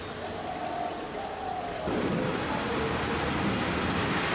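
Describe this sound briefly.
Street traffic: a vehicle passes by.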